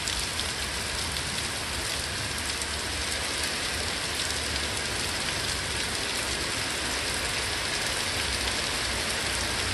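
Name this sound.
rain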